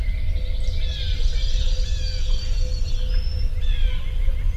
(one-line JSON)
{"title": "Washington, NJ, USA - penn swamp dawn", "date": "2007-04-15 05:00:00", "description": "I've spent many an hour beside this swamp recording dawn choruses; this is located deep in the heart of the pine barrens. A barred owl hoots and calls (\"who cooks for you>?) in this five minute excerpt of an hour-long recording.", "latitude": "39.69", "longitude": "-74.63", "altitude": "16", "timezone": "GMT+1"}